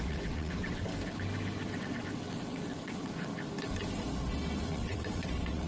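Beaten egg and diced vegetables sizzling in a nonstick frying pan as a wooden spatula stirs and scrapes through them, with a few sharp clicks of the spatula against the pan about three and a half and four and a half seconds in. A steady low hum runs underneath.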